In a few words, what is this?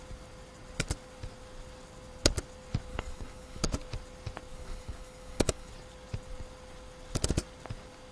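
mouse click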